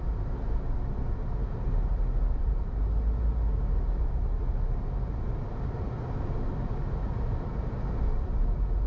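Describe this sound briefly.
Car driving, with a steady low rumble of engine and tyre noise.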